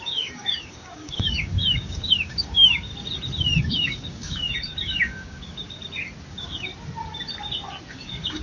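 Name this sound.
chick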